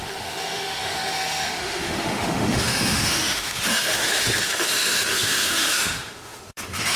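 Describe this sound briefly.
Traxxas E-Maxx electric RC monster truck's motor whining, rising and falling in pitch as it accelerates and slows in several short runs.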